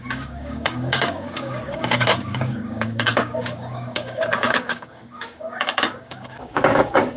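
Screwdriver backing small screws out of the cover over an LED TV's backlight bars: irregular light clicks and ticks of the bit and the screws, about one or two a second.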